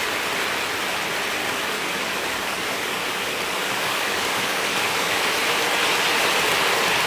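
OO gauge model trains running past: a steady whirring rumble of metal wheels on the track and small electric motors, growing louder in the second half as a train passes close by.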